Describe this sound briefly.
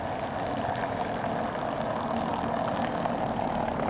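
A road vehicle passing close on a cobbled street.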